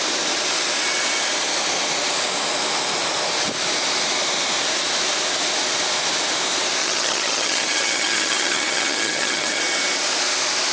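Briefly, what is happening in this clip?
Pet grooming blower running steadily at full blast, its air blown through an Angora rabbit's coat, with a steady high whine.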